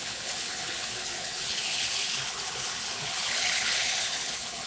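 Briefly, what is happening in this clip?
Kitchen faucet spray head running a steady spray of water onto a steel axe head in the sink, rinsing off rust loosened by a vinegar soak.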